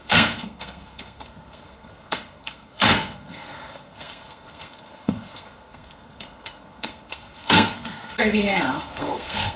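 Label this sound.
staple gun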